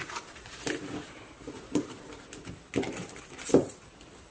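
Light rustling and tapping from sticker sheets and papers being handled on a tabletop: a string of short, separate sounds about a second apart, the strongest near the end.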